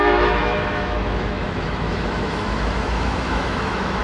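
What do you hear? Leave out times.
Locomotive horn of the CSX F40 passenger units sounding six chord-like blasts; the fourth is short.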